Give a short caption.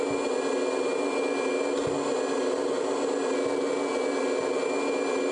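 Hydraulic pump of a Liebherr R 970 SME scale RC excavator running steadily, a constant hum with a thin high whine that comes and goes as the boom and grab are worked under load, with a few light clicks.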